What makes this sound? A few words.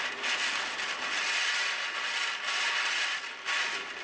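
wind and rain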